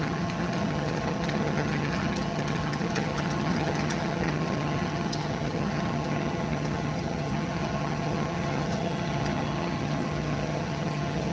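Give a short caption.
Small electric grinding mill running steadily under load, its motor humming with several steady tones over a grainy rattle as material is fed through it.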